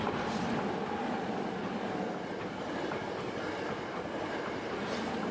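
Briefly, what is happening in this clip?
Hankyu 8000 series electric train passing close by at speed, with the steady rush and rumble of its cars and wheels clicking over rail joints.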